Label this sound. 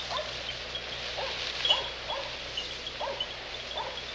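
dog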